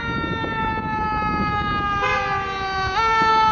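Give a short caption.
Siren of a 2019 Spartan Metro Star fire engine running while responding.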